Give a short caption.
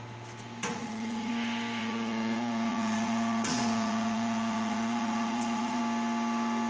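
Hydraulic press closing and holding a deep-drawing die.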